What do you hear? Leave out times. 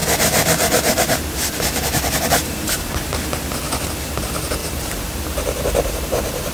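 Mechanical pencil scratching on sketchbook paper in runs of quick back-and-forth hatching strokes, with short pauses between runs.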